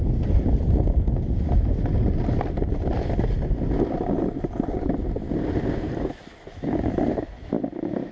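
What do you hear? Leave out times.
Wind rushing over a body-mounted camera's microphone and skis scraping and rumbling over packed, chopped-up snow while skiing downhill.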